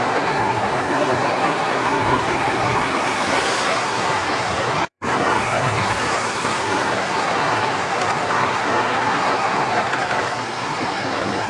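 Electric O-gauge toy trains running on three-rail track: a steady rumble and clatter of wheels and motors, broken twice by a momentary gap.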